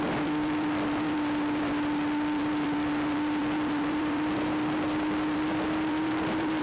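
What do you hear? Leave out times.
Radio-controlled Me 163 model plane's motor, heard from an onboard camera, running as a steady whine over loud rushing air.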